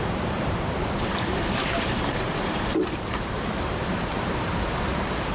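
Steady rushing noise with no clear pitch, with a single sharp knock about two and a half seconds in.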